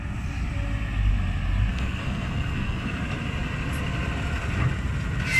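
Heavy diesel engines running: a fully loaded Mitsubishi Fuso ten-wheel dump truck pulling away beside a working Kobelco SK200 excavator. The rumble is steady, with a short hiss near the end.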